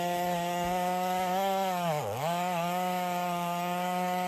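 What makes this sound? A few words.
chainsaw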